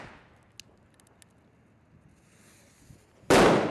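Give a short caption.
Two loud firework bangs.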